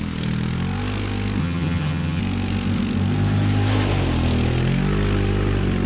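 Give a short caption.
Segway Snarler 570 ATV engine revving hard as it churns through mud, its pitch dipping and climbing again several times over a steady hiss.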